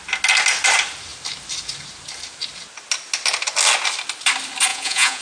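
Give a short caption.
Hand tools on the bolts of an automatic transmission's valve body: scattered metal clinks and short runs of quick clicking as the bolts are run in.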